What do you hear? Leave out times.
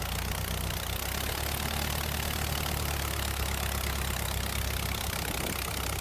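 Fairchild 22 vintage monoplane's piston engine running on the ground, its steady drone slowly fading as the plane taxis away.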